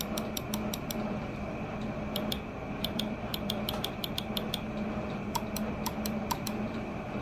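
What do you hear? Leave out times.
SteelSeries gaming mouse clicking, first in quick runs of several clicks and later in single clicks and pairs, over a steady background hum.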